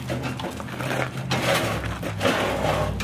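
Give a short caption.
Rusty steel truck frame section clanking and scraping on a metal wheelbarrow as it is loaded and wheeled off, with irregular crunching over gravel. A steady low hum runs underneath.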